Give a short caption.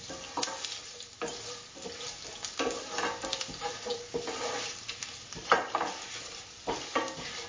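Fennel seeds, cinnamon, cloves and peppercorns frying in oil in a nonstick pan, stirred with a spatula.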